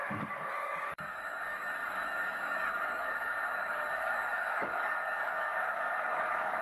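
Loud, steady rushing noise with a momentary dropout about half a second in, where the recording is cut.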